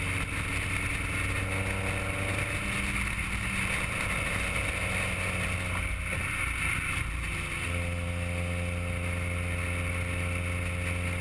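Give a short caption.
Honda B16A inline-four's exhaust through a 4-1 header, test pipe, resonator and SLP Loudmouth side-exit muffler, heard close to the pipe while driving. The note climbs, breaks off and climbs again several times.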